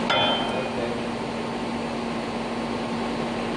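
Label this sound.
metal clink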